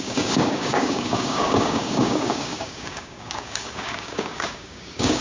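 Small cardboard boxes being taken out of a shipping box and set down on a stone countertop: cardboard rustling with a handful of light knocks.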